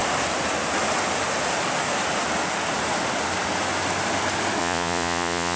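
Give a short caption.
Steady rush of a creek's white-water rapids running higher than normal.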